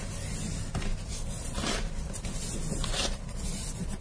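Hands squeezing and crumbling baking soda powder in a plastic bowl: a gritty crunching and rustling, with louder crunches about two and three seconds in.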